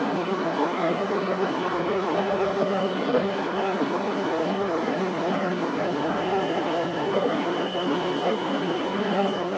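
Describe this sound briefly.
Steady, loud mechanical drone with a thin high whine running over it, unchanging throughout.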